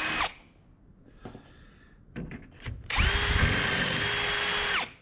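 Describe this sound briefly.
A power drill running through rivet holes to clean them out.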